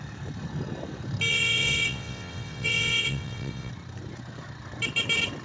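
Motorcycle engine running steadily on the move, with a horn beeped twice, each about half a second, around one and a half and three seconds in, then a quick stutter of about four short beeps about a second before the end.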